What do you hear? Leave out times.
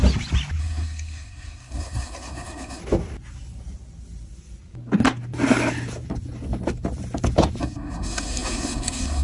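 Household cleaning handling sounds: cloth and brush rubbing, with several sharp clicks.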